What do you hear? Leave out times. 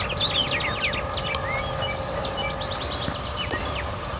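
Several wild birds chirping and calling in quick, short notes throughout, over a steady faint hum and a low background rustle.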